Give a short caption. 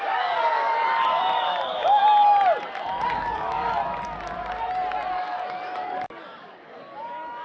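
A crowd shouting and cheering, with many high voices calling out over one another.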